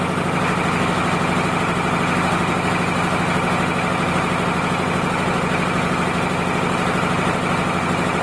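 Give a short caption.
Single-cylinder horizontal diesel engine of a generator set running steadily at idle while it warms up.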